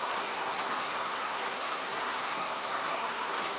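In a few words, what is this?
rain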